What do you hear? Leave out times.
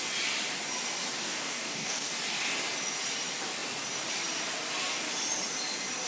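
Steady din of a busy factory floor, with machinery and fans running, and occasional brief, faint high clinks over it.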